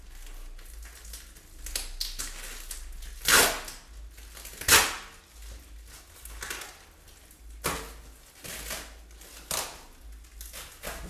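Plastic wrapping of a large parcel crinkling and tearing in sharp, irregular bursts as it is pulled open by hand. The loudest tears come about three and a half and five seconds in.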